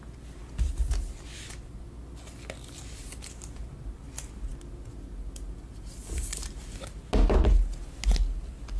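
Hands handling trading cards and plastic card sleeves on a table: faint rustles and light taps, a soft thump about a second in, and a sharp knock about seven and a half seconds in, followed by a few softer taps.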